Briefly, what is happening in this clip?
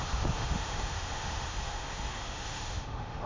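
A 2006 Cervelo Soloist Team road bike rolling and slowing to a stop. The low wind and road rumble on the action camera's microphone fades as speed drops, with a few scattered clicks and knocks.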